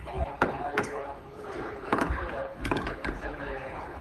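Indoor play-area din: background children's and adults' voices chattering, with several sharp knocks and taps scattered through.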